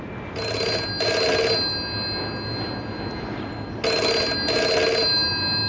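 Telephone bell ringing in the British double-ring pattern: two short rings, a pause of about two seconds, then two more.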